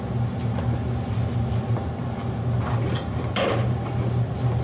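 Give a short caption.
Steady low hum of room machinery.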